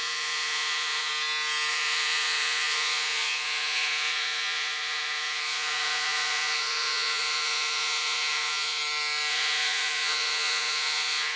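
Pink Power electric cordless scissors running continuously, a steady motor whine as the blade cuts through a single layer of Ponte Roma knit fabric. The pitch shifts slightly about six and a half seconds in.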